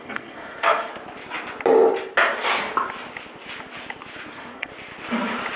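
Knocks and thumps in a bathtub while a wet West Highland White Terrier is shampooed and scrubbed. The loudest is a sharp thump about one and a half seconds in, among a few softer knocks.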